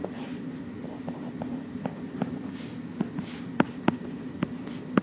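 Stylus tapping and clicking on a tablet screen while writing by hand: about fifteen light, sharp ticks at uneven intervals over a steady low hum.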